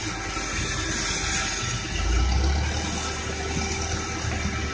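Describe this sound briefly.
Large sawmill bandsaw running steadily while splitting medang timber: a constant hum under an even hiss.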